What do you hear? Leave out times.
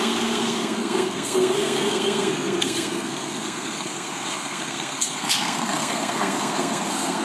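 Crane truck's diesel engine running steadily at low speed as the truck creeps forward, its pitch shifting a little, with a few sharp clicks along the way.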